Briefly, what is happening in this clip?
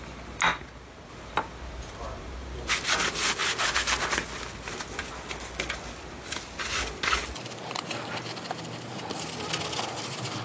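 Hard plastic parts of a Nerf Recon CS-6 blaster being handled, giving scattered sharp clicks and knocks. There are two stretches of rubbing or scraping on the plastic shell.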